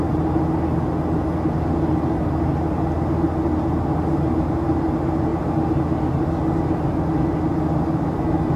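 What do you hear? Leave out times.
Steady cabin noise of a Boeing 737-800 in flight: an even rush of airflow over a constant hum from its CFM56-7B engines, heard from a forward seat.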